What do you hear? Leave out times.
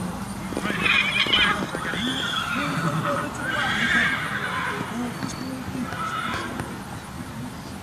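A horse whinnying.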